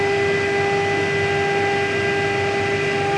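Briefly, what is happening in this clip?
The high-speed spindle of a MillStep PAX6050V2 CNC router running steadily while a small engraving cutter mills a groove in a plastic plate. It makes a constant whine over a steady hiss from the compressed-air nozzles blowing chips off the cut.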